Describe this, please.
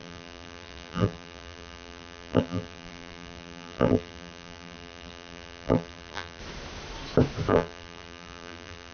putting some solid objects on the table
wooden, objects, blocks, table, solid